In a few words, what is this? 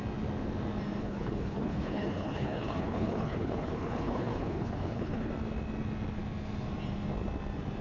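motorcycle engine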